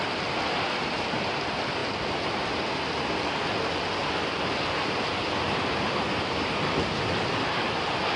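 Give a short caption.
Torrential cyclone-driven rain pouring down in gusty wind, a steady loud hiss that does not let up.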